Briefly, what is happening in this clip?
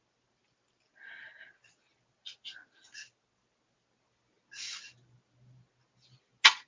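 Mostly quiet.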